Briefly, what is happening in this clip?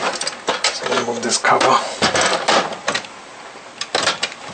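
Plastic case of an Atari 1050 floppy disk drive being handled and opened, its top cover lifted off: irregular clicks and knocks of plastic parts, scattered through the whole time.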